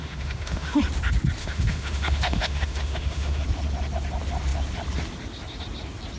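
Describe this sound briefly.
Two-month-old Akita puppies vocalizing in play.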